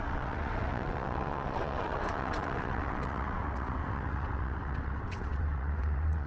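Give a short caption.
Road noise of a moving car heard from inside.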